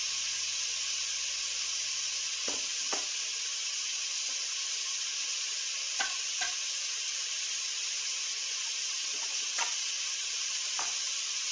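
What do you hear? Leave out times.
Food sizzling steadily in a frying pan as it is stirred, with several light knocks of a utensil against the pan.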